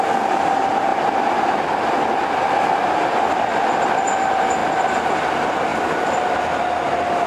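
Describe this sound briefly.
Kobe Municipal Subway 1000 series car with GTO-VVVF traction equipment running between stations, heard from inside the car.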